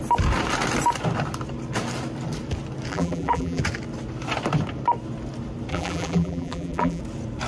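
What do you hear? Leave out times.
Checkout barcode scanner beeping as items are scanned: about a dozen short, single-pitch beeps at irregular intervals, amid the clatter and rustle of items being handled and bagged.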